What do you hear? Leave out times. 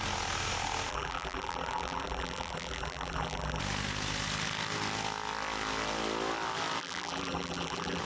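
A Robinson helicopter running on the ground at a steady idle.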